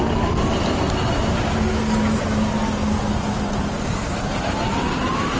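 Outdoor traffic background with a steady low hum and a distant siren wailing, its pitch slowly rising and falling.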